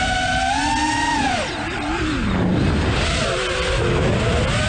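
The motors and propellers of an iFlight Nazgul5 V2 five-inch FPV quadcopter whining in flight. The pitch holds, drops sharply about one and a half seconds in as the throttle comes off, then climbs back as power is added again.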